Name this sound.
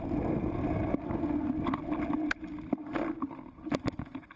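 boat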